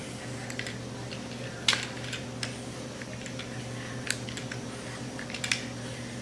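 Light, irregular clicks and taps of chocolate curls being shaved and dropped onto a frosted cake, the sharpest about one and a half seconds in, over a faint steady low hum.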